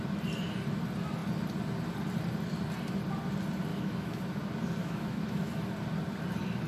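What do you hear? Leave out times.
Steady low hum of running machinery at an even level.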